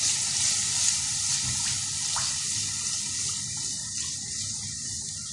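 Spiced onion masala sizzling in a nonstick frying pan as yogurt is stirred through it with a wooden spoon; the steady hiss slowly dies down as the yogurt cools the pan.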